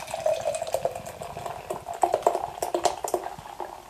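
Beer poured from a can into a tulip glass: a steady stream splashing and foaming, with a hollow tone and many small scattered clicks, fading near the end.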